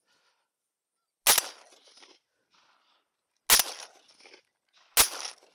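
Three shotgun shots fired at birds, about two seconds and then a second and a half apart, each a sharp blast with a brief echoing tail.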